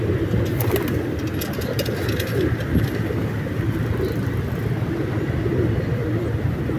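A flock of feral pigeons cooing, over a steady hum of traffic.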